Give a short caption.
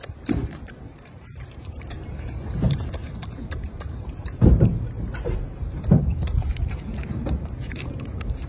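Many small sharp clicks and crackles of eggshell and chewing as a golden snub-nosed monkey peels and eats a boiled egg, over a low rumble.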